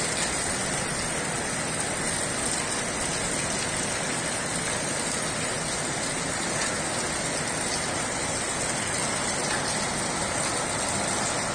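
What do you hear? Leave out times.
Steady rain from a tropical storm falling on the street and rooftops, an even unbroken hiss.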